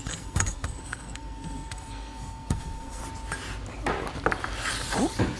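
Scattered light clicks, clinks and rubbing of metal parts being handled: a control cable's metal sleeve being slid on and a hydraulic control valve body picked up and turned. The clicks come closer together in the second half.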